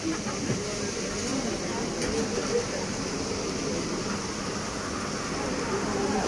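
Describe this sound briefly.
Indistinct chatter of diners at nearby tables over a steady hiss.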